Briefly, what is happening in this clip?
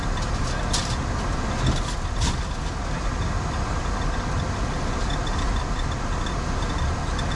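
Steady low rumble inside a jet airliner's cockpit as it taxis, from its engines and its wheels rolling over the taxiway.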